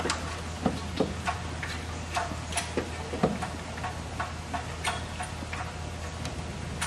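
Scattered, irregular light clicks and taps of hand tools and parts against metal during spark-plug work in a V8 engine bay, over a steady low hum.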